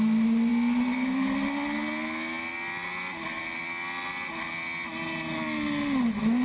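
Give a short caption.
Honda sport bike's engine under way on a track, its revs climbing and falling several times as the bike accelerates and slows.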